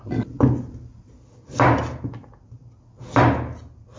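Kitchen knife chopping vegetables on a wooden cutting board: about five separate strokes, each a sharp knock of the blade on the wood, spaced irregularly about a second apart.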